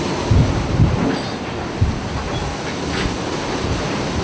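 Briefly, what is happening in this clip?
Storm at sea: a loud, steady roar of wind and breaking waves.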